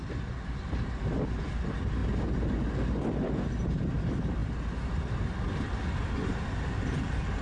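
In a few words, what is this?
diesel locomotive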